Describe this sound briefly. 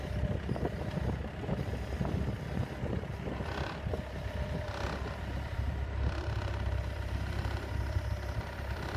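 Engine of an orange compact loader running steadily, with a constant low rumble and a few scattered knocks, as its loader hoists a downed cow's hindquarters with hip clamps.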